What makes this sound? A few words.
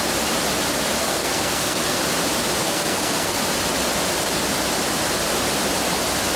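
water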